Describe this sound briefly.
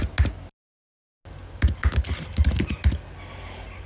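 Keyboard typing.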